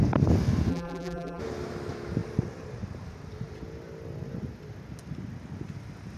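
Street traffic: a motor vehicle running close by, with wind buffeting the microphone in the first second.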